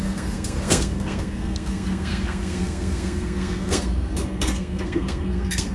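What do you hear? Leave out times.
Steady low hum of the ferry's machinery heard inside a small cabin. Scattered light clicks and knocks from handling the bunk fittings and a cabinet latch.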